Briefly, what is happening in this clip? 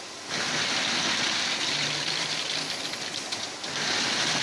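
PET bottle filling line running: continuous machinery noise with recurring bursts of hissing and a thin steady whine.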